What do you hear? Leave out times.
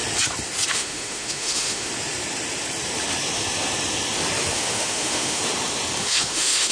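Lawn sprinkler running: a steady hiss of spraying water, with a few short, sharp clicks scattered through it.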